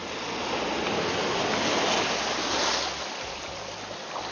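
Small waves breaking and washing up the shallow beach: the surf swells about a second in and eases off toward the end, with wind rumbling on the microphone underneath.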